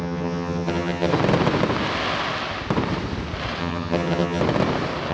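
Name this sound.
fireworks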